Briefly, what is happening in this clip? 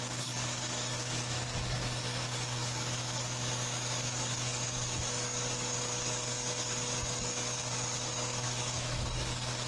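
Haas CNC mill spindle running a small end mill that is roughing hardened knife-blade steel, a steady high whine over a steady hum.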